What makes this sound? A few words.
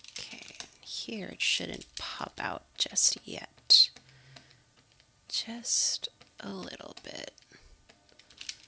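mumbling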